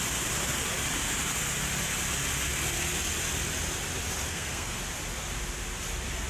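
Steady street traffic noise, motorbikes and cars passing close, under an even hiss, easing a little in the second half.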